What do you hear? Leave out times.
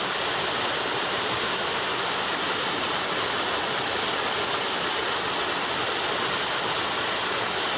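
Water running and falling in three sections joined by abrupt cuts. First a heavy pour splashing into a pool with a deep rumble.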